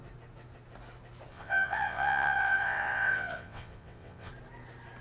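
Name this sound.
rooster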